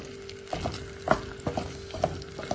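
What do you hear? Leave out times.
A wooden spoon stirring fava beans, diced tomato and onion frying in oil in a stone-coated pot.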